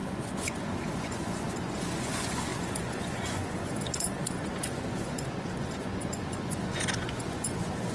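Steady outdoor background noise, with a few light clicks and rattles about halfway through and a short rustle near the end, from a spinning rod and reel being handled.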